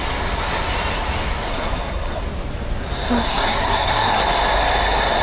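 A steady low rumble, with a passing vehicle rising over it about two-thirds of the way in: a swelling hiss carrying a steady high whine.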